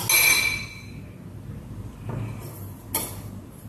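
Metal utensil clinks sharply against a glass bowl about a third of a second in and rings briefly. Fainter taps and scrapes of a spoon and fork in breadcrumbs follow twice later on.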